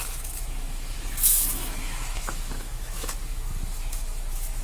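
Cumin seeds sprinkled by hand into a stainless steel mixer-grinder jar of coconut pieces and green chilli: a brief hiss of falling seeds about a second in, then a few faint ticks.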